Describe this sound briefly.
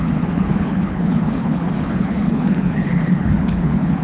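Light patter and rustle of an oriental turtle dove stepping and picking through dry leaf litter as it gathers twigs, over a steady low rumble.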